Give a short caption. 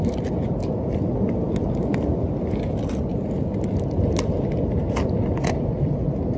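A knife blade scraping moss and growth off a turtle's shell: scattered short scrapes and clicks, with a few sharper ticks, over a steady low rumble.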